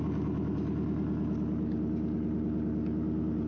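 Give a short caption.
Chevrolet Silverado pickup's engine running steadily.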